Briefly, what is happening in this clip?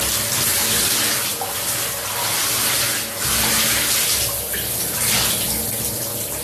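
Shower running while someone showers: a steady spray of water splashing, with uneven splatters as the stream breaks against the body and surfaces. A faint steady hum lies underneath.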